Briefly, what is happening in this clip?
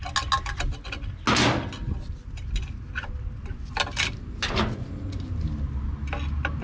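Brake spring pliers working a return spring onto the shoes of a 1948 DeSoto rear drum brake: a run of small metal clicks and scrapes.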